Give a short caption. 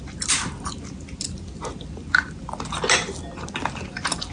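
A person chewing close to the microphone, eating spinach and pan-fried boneless milkfish (daing na bangus).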